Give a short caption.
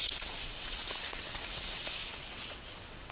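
Protective plastic wrap being peeled and pulled off a new iPad Pro, with crinkling and crackling.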